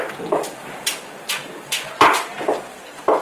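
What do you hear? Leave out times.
A large fish-cutting knife chopping through a whole tuna into a wooden chopping block: a series of sharp, irregular chops.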